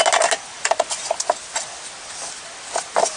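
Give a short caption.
Small metal stove parts being handled and fitted by hand: scattered clicks and light metallic taps.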